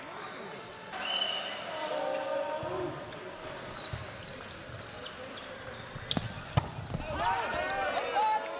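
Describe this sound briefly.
Men's volleyball in an echoing gym.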